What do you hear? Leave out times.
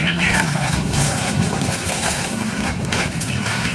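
Cat chewing food, with scattered small clicks and crunches, over a steady low hum.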